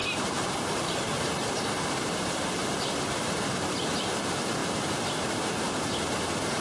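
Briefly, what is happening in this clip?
Garden ambience: a steady background hiss with small birds chirping.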